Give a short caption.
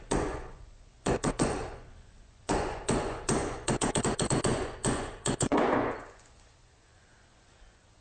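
A hammer driving a sharpened steel wedge down into a hatchet's wooden handle through the eye of the head, metal striking metal. A few separate blows.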